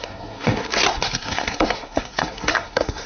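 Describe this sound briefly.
Cardboard trading-card box being handled and opened by hand: rustling and scraping of the lid and packaging.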